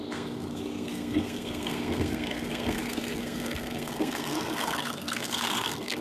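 Just-boiled water poured in a steady stream from a plastic kettle into a metal pot, splashing onto an upturned ceramic plate and filling the pot around it.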